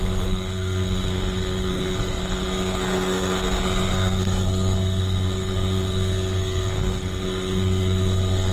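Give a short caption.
RC airplane's motor and propeller heard through the plane's onboard camera: a steady buzzing hum throughout.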